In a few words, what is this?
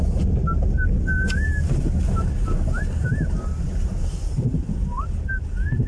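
whistling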